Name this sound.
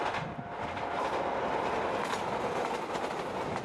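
level crossing bell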